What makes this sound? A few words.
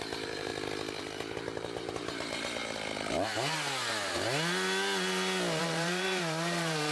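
chainsaw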